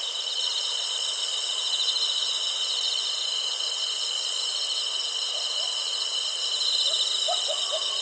한밤중 곤충들 Midnight Insect-life
8월의 한밤줄 소리...
Chuncheon, Gangwon-do, South Korea, 22 August 2018